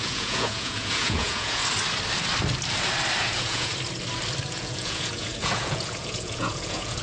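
Kitchen tap running steadily into a stainless steel sink and splashing onto raw whole chickens. There are two dull thumps about one and two and a half seconds in as the chickens drop from a plastic bag into the sink, and a couple of lighter knocks near the end.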